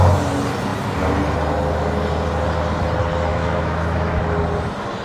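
Renault Premium 370 heavy truck's diesel engine running steadily on the road, a low drone with tyre and road noise. It drops in level about half a second in and again near the end.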